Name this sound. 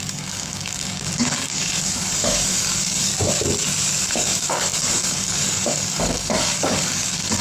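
stir-frying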